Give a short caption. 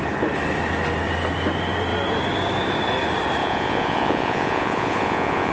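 Heavy military KrAZ trucks passing close by in a column, their diesel engines running loudly and steadily, with high whines that slowly fall and rise as they go by.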